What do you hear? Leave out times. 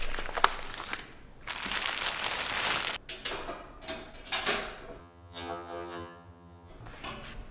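Unpacking and putting together IKEA kitchen organizers: packaging crinkling and rustling, with scattered clicks and light knocks as the metal and plastic parts are handled and set down.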